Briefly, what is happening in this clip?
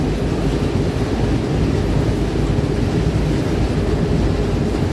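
Newtec Celox potato grading line running with fingerling potatoes, its conveyors and elevators carrying the potatoes: a steady, low machinery noise that holds constant throughout.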